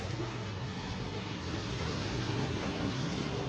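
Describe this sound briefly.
Ford Everest 2.5's four-cylinder turbo-diesel engine idling steadily.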